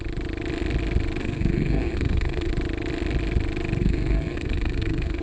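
A loud, low rumble that swells in over about a second, holds steady, then cuts off abruptly.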